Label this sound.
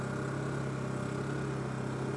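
generator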